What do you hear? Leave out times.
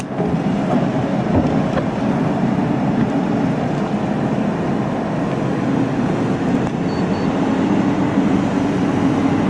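Cat 320CL tracked excavator's diesel engine running steadily under load as it digs and swings bucketloads of earth into a dump truck.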